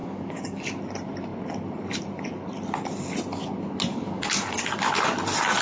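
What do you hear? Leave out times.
Eating at a table: faint chewing with small scattered clicks.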